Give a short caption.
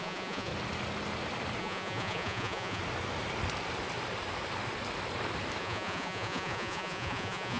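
Steady rain falling on a swimming pool and wet stone pavers, an even hiss with scattered drop ticks.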